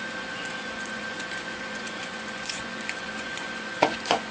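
Hands handling a small plastic-wrapped TV box: faint rustles and light taps over a steady background hiss with a constant hum, and two sharper knocks near the end.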